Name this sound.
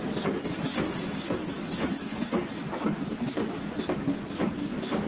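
power hammer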